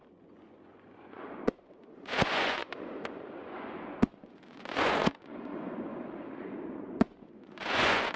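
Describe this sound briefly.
6-inch consumer artillery shells being fired one after another.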